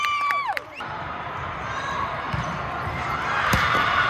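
A drawn-out, high-pitched cheer from the volleyball players, cut off about a second in. Then comes the murmur of a large indoor hall and, near the end, a single sharp smack of a volleyball being served.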